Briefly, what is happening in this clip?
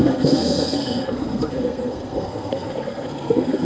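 Scuba diver breathing underwater through a regulator.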